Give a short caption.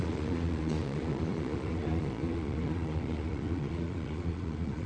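Passenger coaches of a 15-car express train rolling past on the rails as it leaves the station.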